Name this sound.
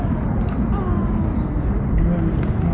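applause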